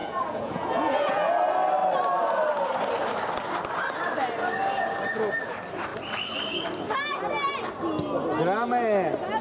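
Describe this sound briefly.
Overlapping shouts and calls of children and spectators during a youth football match, with no clear words, in a large air-dome sports hall.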